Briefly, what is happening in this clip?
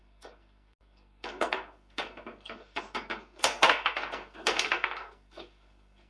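Table football (foosball) in play: the ball knocking off the plastic players and the table walls, and the rods clattering as they are slid and spun. It comes as irregular sharp knocks, with spells of rapid rattling.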